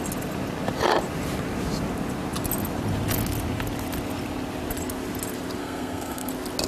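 Metal chain on a Jindo dog's collar jangling and clinking as the dog moves about to take food, with one loud sharp knock about half a second in.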